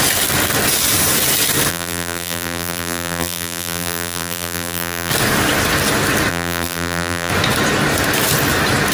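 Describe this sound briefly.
Large stockpot of chicken-foot paitan broth at a hard rolling boil, bubbling and splashing as a ladle stirs through it, over a steady rushing noise.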